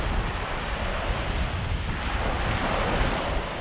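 Sea surf washing on a shingle beach, with wind rumbling on the microphone; the wash swells for the second half.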